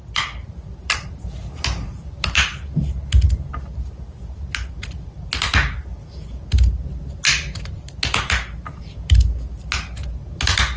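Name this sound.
fidget slider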